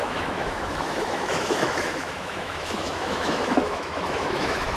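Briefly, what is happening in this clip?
Sea water washing and lapping at the shore, with wind buffeting the microphone.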